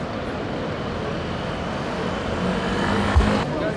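City street ambience: steady traffic noise with a low engine hum, and one sharp thump a little past three seconds in, the loudest sound.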